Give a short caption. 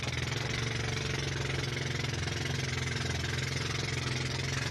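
Direct-drive petrol engine of a small outrigger racing boat running steadily and loud while the boat is under way, a constant low drone with no change in speed.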